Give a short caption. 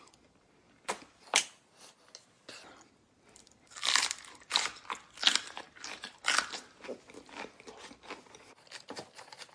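Toothbrush scrubbing teeth loaded with wasabi toothpaste.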